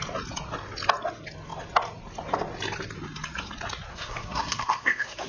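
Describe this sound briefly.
Close-miked eating by hand: wet squelching as rice and curry are mixed with the fingers, and chewing with lip smacks, many short sharp clicks and wet smacks throughout.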